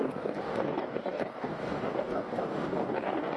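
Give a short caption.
Wind buffeting the microphone: a steady, rough rushing noise over railway station background.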